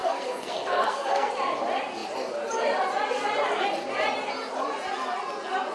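Overlapping chatter of several people talking at once, no single voice clear.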